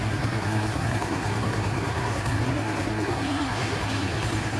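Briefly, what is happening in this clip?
Concrete mixer's small engine running steadily at an even speed, a constant mechanical rumble.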